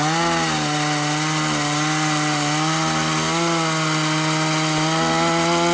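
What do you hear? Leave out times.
Kawashima two-stroke chainsaw running at high revs while cutting into the base of a tree trunk.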